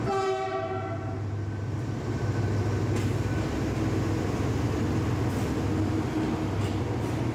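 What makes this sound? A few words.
freight train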